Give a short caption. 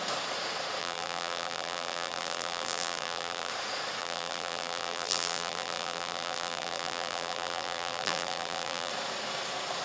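Farm tractor engine running steadily as it pulls a loaded log forwarder wagon.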